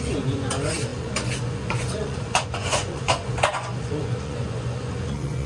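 Metal spatulas clinking and scraping on a steel teppan griddle, with a run of sharp clicks in the first half, over a steady low hum.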